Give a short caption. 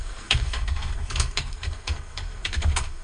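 Typing on a computer keyboard.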